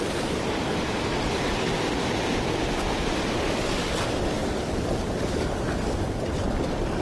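Ocean surf washing in and out around the wader's legs at the water's edge, a steady rush of breaking waves and foam, with wind buffeting the microphone.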